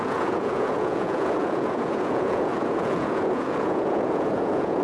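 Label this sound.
wind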